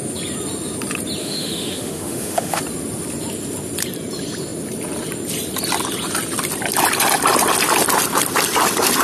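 Hand stirring and splashing muddy water in a plastic tub, over a steady low rushing noise. The sloshing grows busier and louder in the last few seconds.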